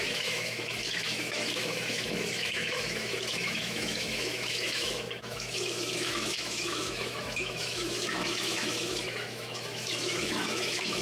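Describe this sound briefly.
Water running steadily from a tap into a bathroom sink.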